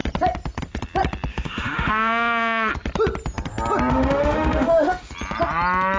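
Cattle mooing: two long, steady moos, one about two seconds in and one near the end, with rougher lowing between them, over a fast, steady clatter of clicks.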